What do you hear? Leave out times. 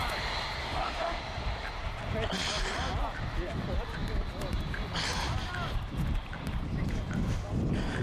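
Wind rumbling on a referee's body-worn microphone on a rugby field, with faint distant voices.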